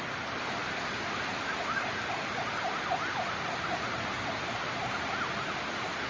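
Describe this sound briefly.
Steady hiss of heavy rain falling.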